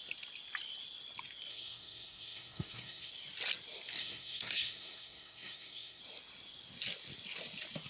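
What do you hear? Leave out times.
Steady high-pitched drone of an insect chorus, with scattered short clicks and knocks over it.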